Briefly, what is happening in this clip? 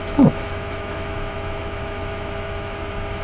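Trading cards being handled by hand.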